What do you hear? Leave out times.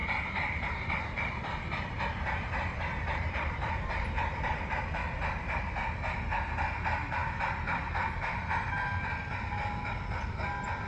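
G scale model train running on garden railroad track: a steady stream of clicking from the wheels over the rails with a hiss, growing a little louder as it nears.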